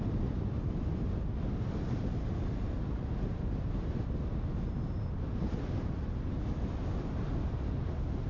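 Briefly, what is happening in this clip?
Steady wind buffeting the microphone with low road rumble from a car driving along at speed.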